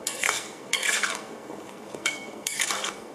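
Metal tongs stirring and scraping marinated chicken pieces around a stainless-steel bowl: about five wet scraping strokes, with the bowl ringing briefly on a couple of them.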